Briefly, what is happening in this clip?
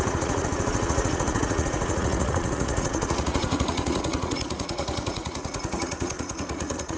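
A go-kart's small single-cylinder four-stroke engine running as the kart drives along, with wind rushing over the microphone.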